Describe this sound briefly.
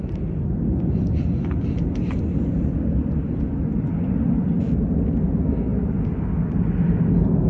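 Rolls-Royce Trent 1000 jet engines of a Boeing 787-9 Dreamliner climbing out after takeoff, heard from the ground as a steady low rumble that grows louder as the plane comes overhead.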